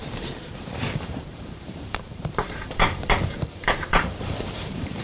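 Chalk writing on a blackboard: faint scratching, then four sharp taps of the chalk against the board, about three to four seconds in.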